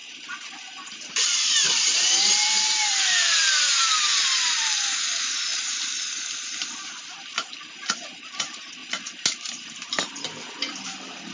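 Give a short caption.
Sharp clicks and taps of hand snips and aluminium strip being cut and handled on a workbench.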